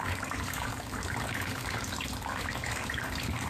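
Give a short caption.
Thin jets of water from a small plastic-bottle fountain fall steadily into a shallow tub of water and pebbles, making a continuous patter of small splashes and trickling.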